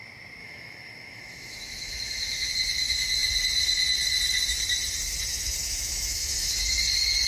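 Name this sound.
insects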